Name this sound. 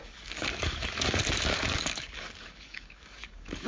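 bag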